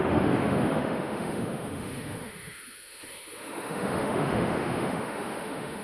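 Sea surf breaking on a sandy beach: two swells of rushing, hissing wash about four seconds apart, the first just after the start and the second near the end, with a brief lull between them.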